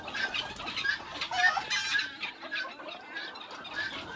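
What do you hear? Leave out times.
A flock of chickens clucking continuously, many birds calling over one another in short, overlapping clucks.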